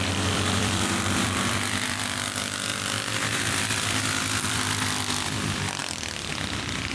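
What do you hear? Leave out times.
A pack of Citroën 2CV Cross race cars running hard on a dirt track, their small air-cooled flat-twin engines revving with the pitch rising and falling as drivers lift and accelerate.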